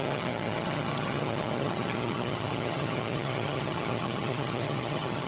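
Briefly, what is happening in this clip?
John Deere tractor and pull-type Amadas peanut combine running steadily, a low even engine hum under broad machine noise.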